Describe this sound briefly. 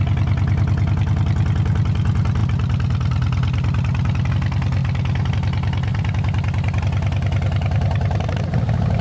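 2007 Harley-Davidson Dyna Street Bob's Twin Cam 96 V-twin idling with a loud, lumpy rumble through Vance & Hines Short Shots exhaust.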